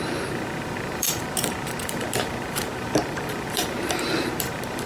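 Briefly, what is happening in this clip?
Lock pick and tension wrench working the pin tumblers of a solid-brass American Lock 5530 padlock: irregular small metallic clicks and ticks, a few louder than the rest.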